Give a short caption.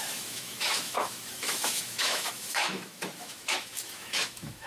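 Bedclothes rustling with a run of sharp clicks and knocks, as a person gets out of bed, walks across the room and opens a window.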